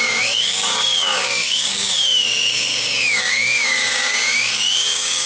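Angle grinder's cut-off disc cutting through a metal baseball bat: a loud, steady high whine that wavers up and down in pitch as the disc works through the metal.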